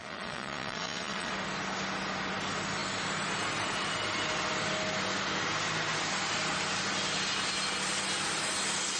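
A steady engine-like mechanical drone with a hiss and a low hum, fading in quickly at the start and swelling slightly toward the end.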